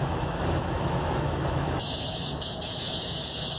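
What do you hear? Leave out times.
Iwata Supernova spray gun spraying two-component clearcoat.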